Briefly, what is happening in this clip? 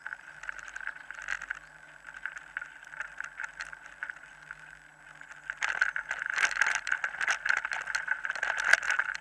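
Mountain bike ridden along a dirt forest trail: steady riding noise with the bike rattling and knocking over bumps.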